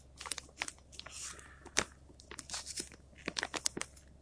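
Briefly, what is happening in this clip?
Plastic food packaging crinkling and crackling as it is handled and pulled open, a dense run of sharp crackles and rustles.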